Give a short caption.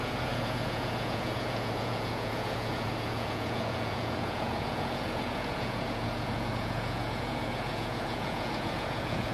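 Diesel engine of a Mercedes-Benz 3241 8x4 concrete mixer truck running steadily as the truck drives slowly along.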